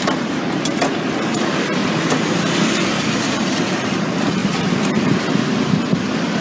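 Road traffic: cars driving over a level crossing, heard as a steady rush of engine and tyre noise with a few light clicks.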